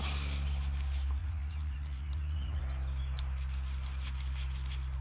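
Birds chirping over a steady low hum, with a couple of small clicks.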